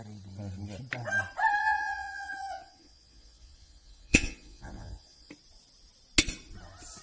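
A rooster crows once, a held call that sags in pitch at the end, about two seconds in. Then two sharp metallic hammer strikes about two seconds apart, a hammer working a brake shoe on a brake drum.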